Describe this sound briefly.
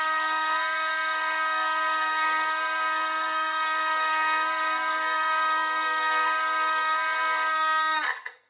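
Two vintage Simplex fire alarm horns, a relabeled Federal Vibratone 450 and a relabeled Faraday 6020, sounding together in a steady, loud, continuous blare.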